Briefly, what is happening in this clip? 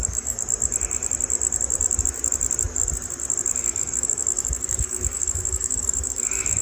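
Summer insects trilling steadily at a high pitch.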